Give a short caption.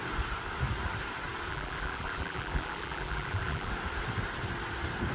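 A steady mechanical drone, like a motor running, with an irregular low rumble underneath.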